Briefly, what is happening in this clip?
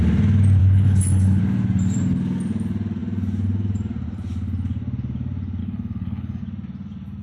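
Motorcycle engine running with a steady low note.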